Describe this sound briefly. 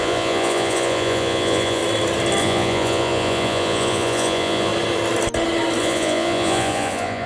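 Moulinex electric hand mixer beating eggs and sugar in a glass bowl, its motor whirring with the beaters churning the batter.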